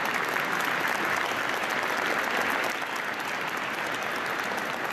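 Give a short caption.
Audience applauding at length in a cathedral.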